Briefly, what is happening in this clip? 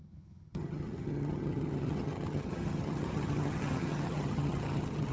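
Motorcycle engine running at low revs, muffled.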